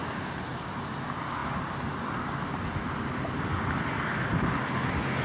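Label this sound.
wind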